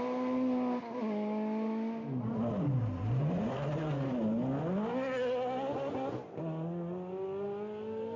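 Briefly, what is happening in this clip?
Race car engines at full throttle on a hillclimb, the revs climbing and dropping back again and again at each gear change.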